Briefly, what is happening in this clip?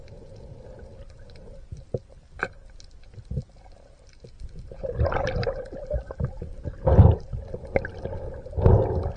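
Underwater sound heard through a diver's camera: a steady hum with about a dozen dull thumps and rushes of water as the spearfisherman swims and kicks his fins.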